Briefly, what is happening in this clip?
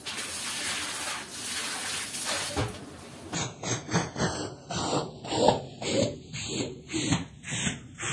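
A hand brush scrubbing a soapy, foamy rug.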